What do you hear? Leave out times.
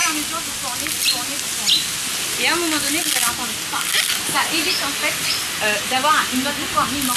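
Coconut husk being pried apart on a pointed stake.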